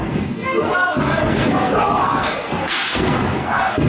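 A few heavy thuds of wrestlers hitting the wrestling ring's mat, the sharpest a little before three seconds in, over voices from the crowd in a hall.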